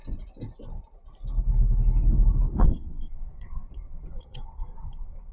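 A tractor's engine going past close by, loudest as it passes about one and a half to two and a half seconds in, with a few sharp clicks afterwards.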